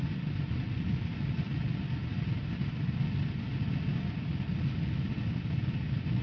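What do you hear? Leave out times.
A steady low rumbling drone with a hiss over it, running without change or break.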